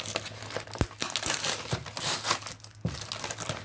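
Brown kraft paper wrapping and tape being torn and crumpled open by hand: a run of irregular crinkles and rips, with a dull thump about a second in.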